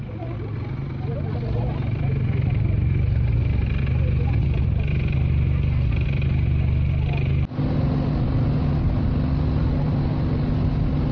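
Small ferry boat's engine running steadily with a low hum. About seven and a half seconds in, the sound breaks off briefly and resumes with a slightly different, steadier hum.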